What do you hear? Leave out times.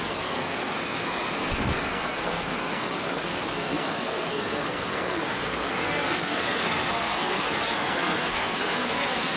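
Waterfall and churning river water rushing, a steady, even noise throughout.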